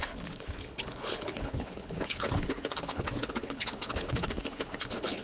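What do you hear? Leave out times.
Close-miked eating sounds of someone eating spicy mutton curry with rice: wet chewing and lip smacking, full of many small irregular clicks.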